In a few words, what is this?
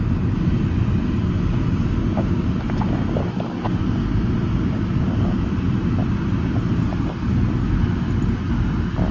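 car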